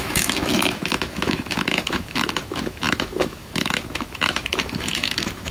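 Soft ostrich-embossed leather handbag being handled and turned over: irregular rustling and creasing of the leather with many small clicks, some from its metal handle hardware.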